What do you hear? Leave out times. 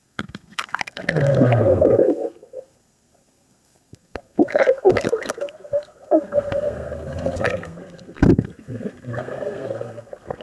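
Pool water sloshing, gurgling and splashing around a waterproof camera as it moves under and above the surface, heard muffled and coming in irregular bursts with a few brief drop-outs to silence.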